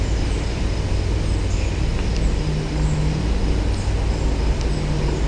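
Outdoor background with a steady low rumble and faint, high bird chirps now and then.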